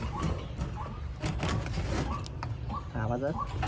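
Wire bird cage rattling, with a series of sharp metallic clicks and scrapes as a bird is put in and the cage door is worked shut.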